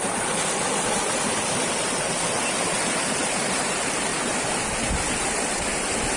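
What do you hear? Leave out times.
Steady rushing of river water flowing in the eroded bed of the Cihanda river.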